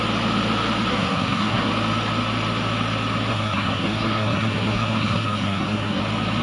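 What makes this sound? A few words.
backhoe engine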